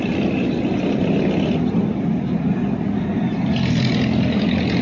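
Steady low hum of a distant engine over a rushing background, with some higher hiss about three and a half seconds in.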